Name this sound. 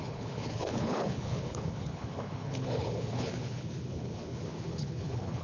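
outdoor ambience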